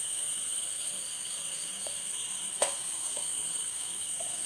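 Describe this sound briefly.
Marker pen on a whiteboard: scattered clusters of quick taps and short strokes as a circuit diagram with zigzag resistors is drawn, over a steady high-pitched trill.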